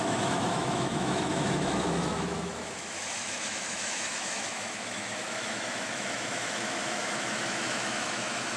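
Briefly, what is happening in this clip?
Scammell Explorer's Meadows six-cylinder petrol engine running under load, heard as a loud low drone from inside the cab.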